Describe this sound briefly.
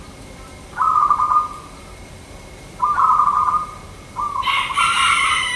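Zebra dove (perkutut) cooing.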